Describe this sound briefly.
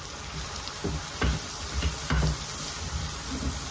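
Kitchen knife slicing onions on a wooden chopping board: a long run of quick, sharp taps of the blade hitting the board. In the later part, a steady hiss of sliced onions sizzling in a frying pan.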